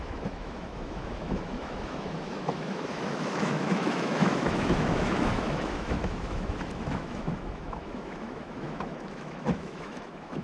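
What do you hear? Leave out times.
River water rushing and splashing around a canoe's hull as it runs through fast riffles, with some wind on the microphone.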